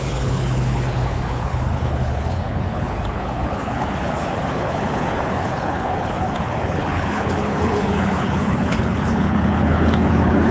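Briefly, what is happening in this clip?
Road traffic on a highway: cars and trucks driving past.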